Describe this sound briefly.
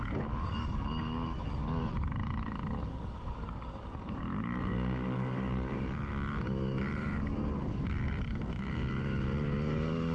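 Yamaha PW50 minibikes' small single-cylinder two-stroke engines buzzing and revving. The pitch rises and falls repeatedly as the throttle is worked.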